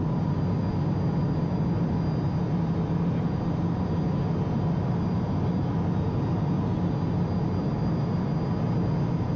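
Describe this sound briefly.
Cockpit noise of a Cessna P210 Silver Eagle's Rolls-Royce turboprop engine and propeller on final approach: a steady low drone with a thin, even whine and airflow hiss, heard inside the cabin.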